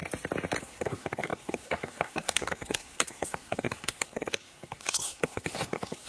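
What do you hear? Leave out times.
Popcorn kernels popping in a large wok.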